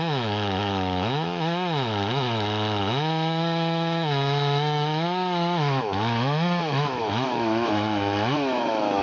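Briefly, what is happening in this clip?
Farmertech/Huztl MS 440 clone-kit two-stroke chainsaw cutting through a big log round, its engine speed rising and sagging under load.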